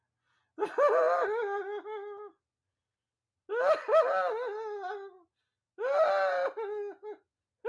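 A man's exaggerated, high-pitched laughing and giggling sounds in four separate bursts, a performed show of being happy.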